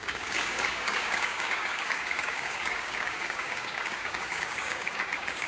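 Audience applauding: many hands clapping together, starting abruptly and easing off a little near the end.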